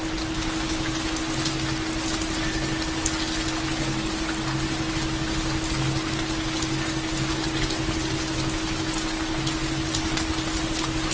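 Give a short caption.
Steady heavy rain, a dense hiss with many single drops ticking through it. A low steady tone runs underneath without a break.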